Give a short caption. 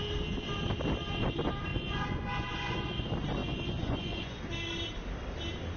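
Car horns honking over and over from a convoy of cars and motorbikes, several horns sounding at once and overlapping, over the running of engines and traffic.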